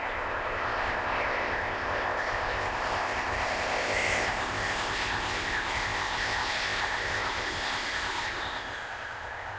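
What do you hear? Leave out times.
Sapsan (Siemens Velaro RUS) high-speed electric train passing at speed.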